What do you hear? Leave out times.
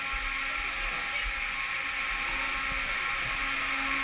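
A steady rushing hiss over a level low hum.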